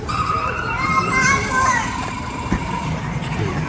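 Children's voices in a crowd, with a high, wavering child's squeal running for about two seconds from just after the start.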